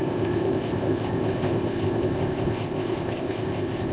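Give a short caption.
Grizzly G1007 milling machine running with an adjustable boring head cutting a bore in 6061 aluminum bar, a steady motor hum under the cutting noise.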